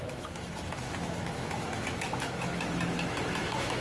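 Metal spoon stirring gravy in a stainless steel mug, clinking quickly against the inside of the cup at about four clinks a second from about a second in. A steady low hum runs underneath.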